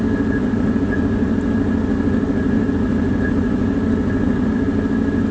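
A steady, unchanging hum with a faint high whine above it: constant background noise with no separate events.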